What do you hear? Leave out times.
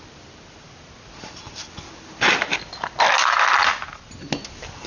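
Handling noise from a bare aluminium Honda AF18 scooter crankcase being turned over and shifted about: a scattering of short scrapes and knocks.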